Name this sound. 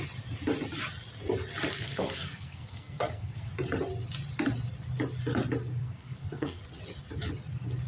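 spatula stirring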